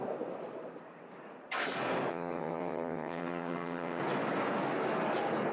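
Outdoor city street noise that fades down, then cuts back in abruptly and louder a little under one and a half seconds in, with a sharp onset, as a new stretch of street sound begins.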